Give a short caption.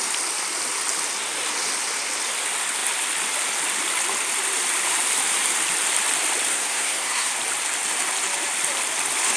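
Muddy river in flood rushing past the bank, a steady, even rush of fast water.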